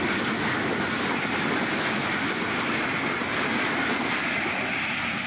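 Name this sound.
train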